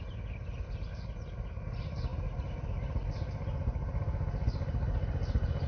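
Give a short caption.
Small motor scooter engine running as the scooter rides up and stops close by, growing louder as it nears.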